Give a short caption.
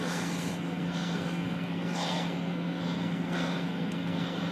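A steady low hum throughout, with a few faint brief rustles.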